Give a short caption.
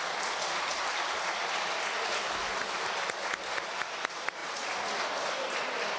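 Applause from many people in a parliamentary chamber: an even clatter of clapping.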